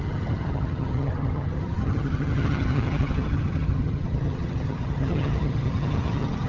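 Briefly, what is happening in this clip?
Motorcycle riding at town speed: the engine runs under steady road and wind noise on the bike-mounted microphone.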